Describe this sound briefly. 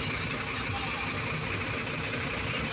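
Steady hum of an engine idling.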